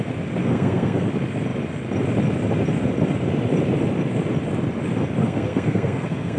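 Motorcycle being ridden at speed: a steady rumble of engine and wind noise.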